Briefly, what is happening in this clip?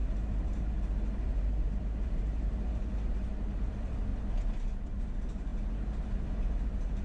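Steady low rumble of a car driving at highway speed, tyre and engine noise heard from inside the cabin.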